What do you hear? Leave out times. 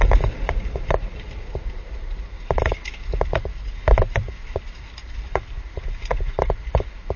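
Mountain bike rattling and clattering along a rough dirt trail, heard from a helmet-mounted camera.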